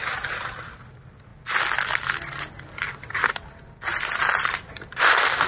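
Footsteps crunching through a thick layer of dry fallen leaves, one crunch per step, growing louder over the last couple of seconds.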